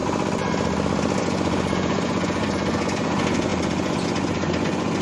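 Oil palm frond chopper running with its belt-driven rotor shredding a palm frond into chips, a steady, dense, rapid clatter.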